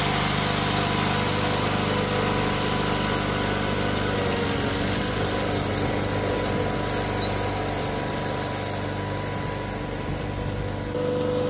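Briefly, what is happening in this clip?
Small tractor engines running steadily. First a compact loader tractor's engine runs as it dumps a bucket of dirt.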